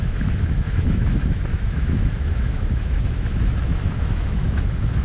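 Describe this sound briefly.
Wind buffeting a GoPro Hero 5 Session's microphone while skiing downhill: a loud, steady, gusting rumble.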